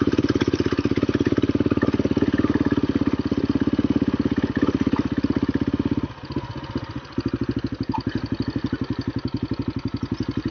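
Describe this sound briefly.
Quad bike (ATV) engine running on a rough trail.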